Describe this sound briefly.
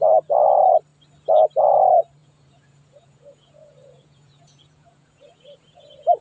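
Spotted dove cooing: short coo phrases come in bursts.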